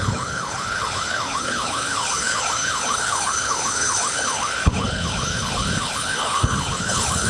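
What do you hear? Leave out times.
Jet truck's siren yelping rapidly up and down over the steady high whine of its jet engine. Several times the jet opens up into a low rumbling blast as it shoots flame.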